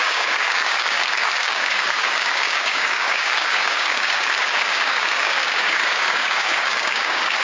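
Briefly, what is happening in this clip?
Large stadium crowd applauding steadily. It is dense clapping without chanting, from supporters who were not allowed to use their voices.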